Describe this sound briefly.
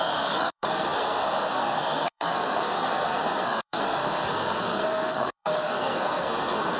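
Tennis rally: ball strikes and bounces over a murmuring stadium crowd.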